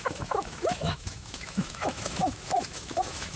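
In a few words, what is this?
chicken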